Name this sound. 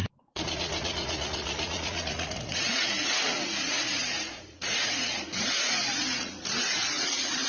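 car engine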